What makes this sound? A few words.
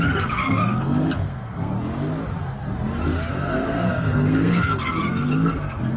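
car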